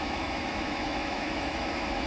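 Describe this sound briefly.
Cooling fan of a HITBOX HBM200 flux-core welder running just after switch-on, drawing power from a portable power station: an even fan hiss with a steady whine.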